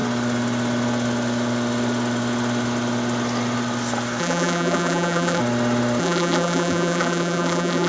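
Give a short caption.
Electric pottery wheel motor running at a steady speed while clay is thrown on it: a constant low hum with an even overtone above it.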